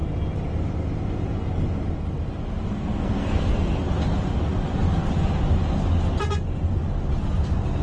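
Hino AK8 bus engine running steadily under way, heard from inside the driver's cab, a little louder from about three and a half seconds in. A short horn toot sounds about six and a half seconds in.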